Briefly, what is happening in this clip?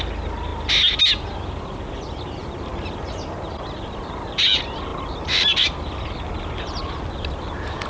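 Birds calling.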